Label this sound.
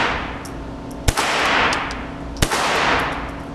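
rifle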